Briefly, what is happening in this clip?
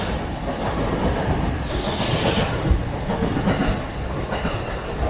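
Steady low rumble.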